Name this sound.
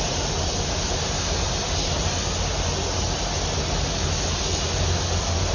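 spray gun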